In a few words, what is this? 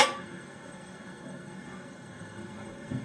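kitchen utensils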